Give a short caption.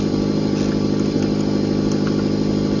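Screws being driven into timber with a hand tool.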